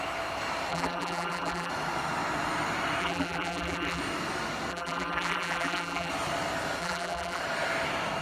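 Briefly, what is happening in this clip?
Tineco Floor ONE S5 cordless wet-dry floor cleaner running steadily, a motor whine with the brush roller head going over a hard floor, taking up a wet spill and dry crumbs.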